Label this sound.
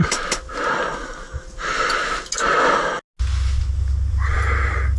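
breathing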